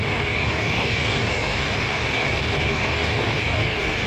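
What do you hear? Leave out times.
Tractor engine idling steadily, with a steady high-pitched tone running over it.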